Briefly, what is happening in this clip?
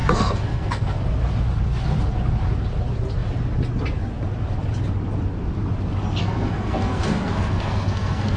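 Steady low mechanical hum, with scattered light clicks and knocks over it.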